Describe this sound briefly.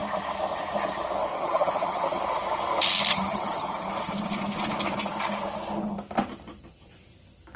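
Espresso machine steam wand frothing milk in a metal pitcher: steady hissing and gurgling.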